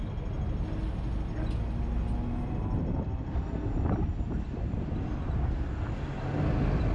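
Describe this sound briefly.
Hong Kong double-decker tram running along street tracks: a steady low rumble of the wheels on the rails.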